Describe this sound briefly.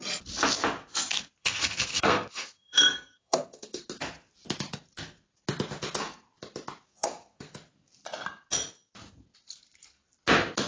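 A string of short taps, clinks and brushing sounds from a spoon against a ceramic bowl as spice powders and rice flour are added and mixed.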